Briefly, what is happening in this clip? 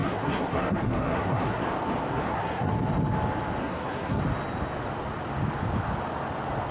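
Norfolk Southern manifest freight train rolling away as it slows.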